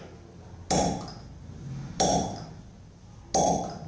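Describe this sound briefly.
Hand vacuum pump of a plastic cupping set being squeezed to draw the cups onto the skin.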